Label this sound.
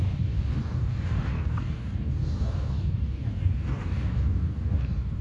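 waves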